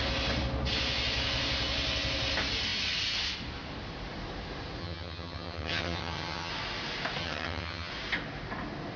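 Vacuum forming machine running with a steady rush of air, which stops about three and a half seconds in and leaves a quieter hum. Near the end come a few sharp clunks and clicks as the formed red plastic sheet in its clamp frame is lifted off the mould.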